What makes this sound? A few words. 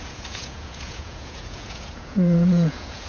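man's voice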